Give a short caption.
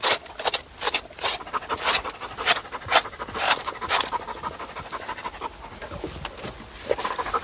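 A long-haired black-and-tan hunting dog panting quickly and evenly, hot from work in the field.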